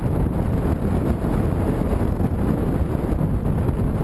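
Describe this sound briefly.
Wind buffeting the microphone of a motorcycle-mounted camera while riding, a steady rush over a low rumble of the motorcycle and road.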